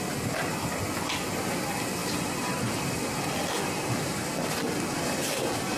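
Dog eating a raw rabbit: a few sharp, irregular crunches of bone and tearing over a steady background hiss.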